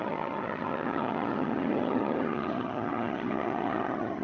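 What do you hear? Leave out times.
Small twin-engine business jet taking off at full power and climbing away.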